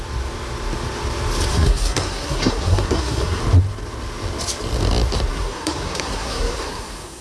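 Camcorder handling noise: an uneven low rumble on the built-in microphone with rustling of bedding and scattered knocks, one stronger thump about three and a half seconds in, fading near the end.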